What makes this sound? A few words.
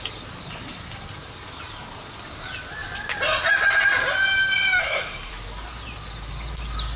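rooster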